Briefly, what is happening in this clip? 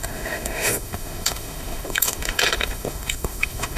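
Eating shellfish by hand: small clicks and clinks of clam shells against each other and the metal tray.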